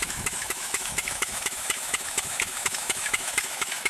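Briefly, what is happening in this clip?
Single-cylinder diesel engine of a farm water pump set running steadily.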